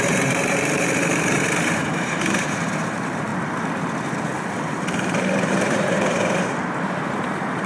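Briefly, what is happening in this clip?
Go-kart engines running on an ice track.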